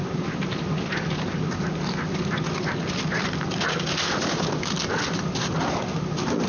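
A dog running up over packed, crusted snow: quick crunching paw steps, growing louder and busiest as it arrives about three and a half seconds in.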